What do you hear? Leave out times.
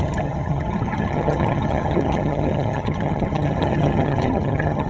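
Underwater sound of scuba breathing through a demand regulator, heard through a camera housing.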